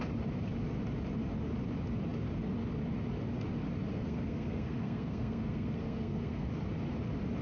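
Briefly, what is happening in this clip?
Airbus A319 cabin noise during descent: a steady, loud, low rush of jet engines and airflow heard from a seat beside the wing, unchanging throughout.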